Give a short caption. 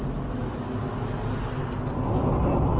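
Car driving, heard from inside the cabin.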